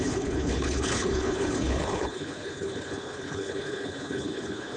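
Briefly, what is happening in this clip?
Experimental noise performance: a dense, rattling noise drone with steady hum-like tones.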